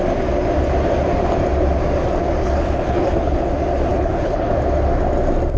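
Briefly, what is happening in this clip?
Wind rumbling on an action camera's microphone during a bicycle ride along a city street, with steady tyre and road noise and traffic passing.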